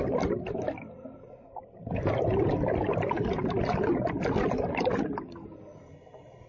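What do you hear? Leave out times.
Scuba diver's exhaled air bubbling out of the regulator underwater.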